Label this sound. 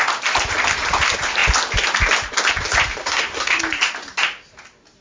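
applause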